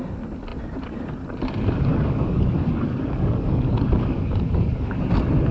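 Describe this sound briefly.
Wind buffeting the microphone on a mountain bike descending a dry dirt singletrack, over the rumble of knobbly tyres on the dirt.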